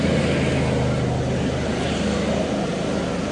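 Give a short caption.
2020 Chevrolet Silverado Trail Boss pickup's engine running steadily under power while the truck slides in circles on loose dirt, heard from outside.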